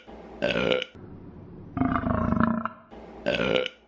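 A woman burping loudly several times: three short burps about a second apart and one longer, deeper burp in the middle.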